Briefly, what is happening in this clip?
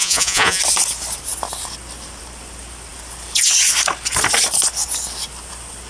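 Pages of a paper CD lyric booklet being turned by hand.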